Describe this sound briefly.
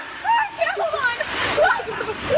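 Riders screaming and shrieking in repeated high-pitched outbursts over the rush and splash of water as a raft slides down a water-park slide.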